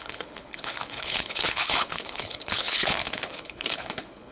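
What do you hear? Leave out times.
A 2019 Topps Allen & Ginter trading-card pack wrapper being torn open and crinkled by hand.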